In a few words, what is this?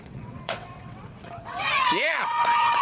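softball bat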